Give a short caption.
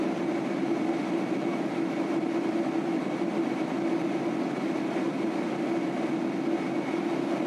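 Steady jet-engine and airflow noise inside the cabin of a Boeing 767-300 airliner in flight: an even low hum with a faint high whine held above it.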